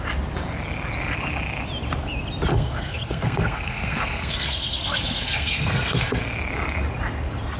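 Thin clear plastic food-container lids handled and pressed down among cardboard egg crates: plastic rubbing and scraping, with a sharp click a little under three seconds in and two quick clicks about six seconds in.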